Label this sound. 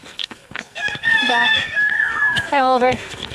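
rooster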